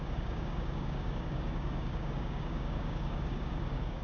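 Heavy diesel truck engine running steadily, a constant low drone.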